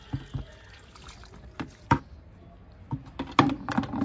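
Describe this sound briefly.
Liquid fertilizer poured from a plastic tub onto the soil of potted plants, splashing and trickling in several separate pours.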